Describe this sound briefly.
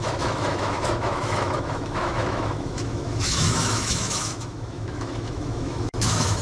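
Dish-washing noise in a commercial kitchen's wash-up area.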